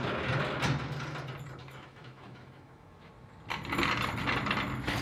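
Metal clatter and scraping as a floor jack is worked under a pickup to lower the gas tank out from under the bed, in two bouts with a quieter stretch between.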